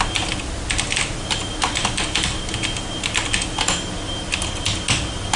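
Computer keyboard typing: faint, irregularly spaced keystrokes as words are typed in.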